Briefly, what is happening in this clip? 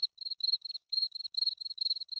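Cricket chirping.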